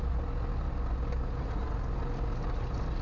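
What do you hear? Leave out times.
New Holland backhoe loader's diesel engine running steadily as the machine drives, heard from inside its cab.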